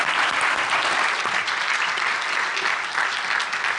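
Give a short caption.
An audience applauding in a large room.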